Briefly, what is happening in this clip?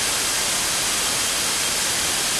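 Loud, steady hiss of static-like white noise with several faint steady tones in it, unchanging throughout.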